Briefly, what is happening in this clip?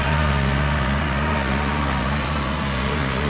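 John Deere 110 tractor loader backhoe's diesel engine running steadily while the machine drives and turns.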